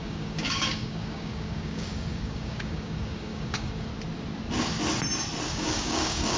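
Small broken metal parts from a combine's rotor drive clink together in the hands about half a second in, followed by a few light ticks. From about four and a half seconds in comes a scraping, rattling clatter as parts are handled and set down on a concrete floor scattered with straw.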